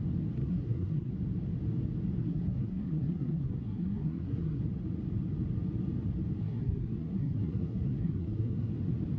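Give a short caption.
Cabin noise of a Boeing 757-200 airliner's twin turbofan engines at takeoff power, a steady low rumble, as the jet rolls down the runway and climbs out.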